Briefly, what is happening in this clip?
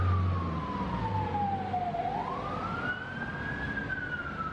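Fire engine's siren wailing.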